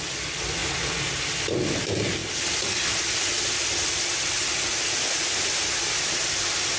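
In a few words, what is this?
frying pan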